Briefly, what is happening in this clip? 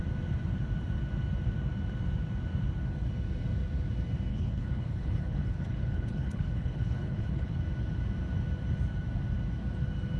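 Steady cabin noise of a Boeing 737-900ER in flight on its descent, heard from a window seat over the wing.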